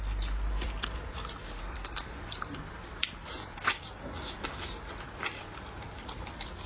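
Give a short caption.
Close-miked biting and chewing of a braised duck head, with frequent short crunchy clicks and wet mouth sounds as the bones and skin are worked.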